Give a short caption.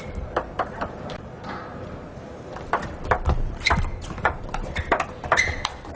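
Table tennis ball clicking sharply off the bats and the table in quick rallies, one knock after another at an uneven rally pace.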